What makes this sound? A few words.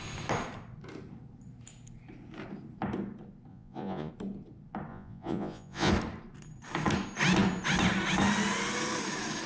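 cordless drill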